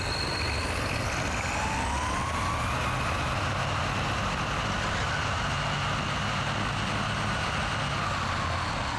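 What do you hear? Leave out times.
A 3D-printed RC car's electric motor and geared drivetrain whining as it accelerates to about 40 mph, the whine rising in pitch over a steady rumble of wind and tyres on asphalt.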